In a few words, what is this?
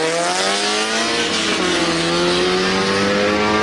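race car engine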